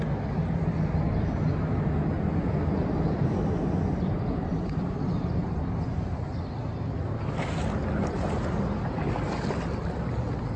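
Shallow river current flowing, a steady water noise, with wind on the microphone.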